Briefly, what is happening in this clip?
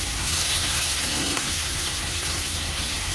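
Thinly sliced onions frying in hot mustard oil in a wok, a steady sizzle with faint scattered pops.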